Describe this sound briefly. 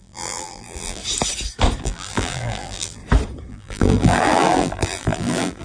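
Handling noise from a phone being picked up and turned around: rubbing and scraping against the microphone with a few sharp knocks.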